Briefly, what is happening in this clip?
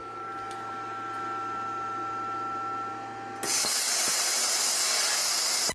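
YesWelder handheld plasma cutter cutting a slot freehand through a steel L bracket.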